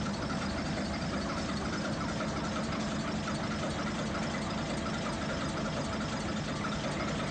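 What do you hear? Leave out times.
Huge nine-cylinder diesel engine running, loud and steady.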